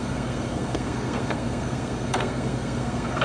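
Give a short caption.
Sharp metal clicks and taps of pliers working the nut fittings of braided flexible water-heater hoses.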